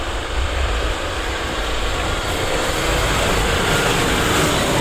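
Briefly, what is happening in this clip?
Land Rover Discovery 3 engine running under load as it climbs a snowy slope, its tyres churning and spinning in deep snow.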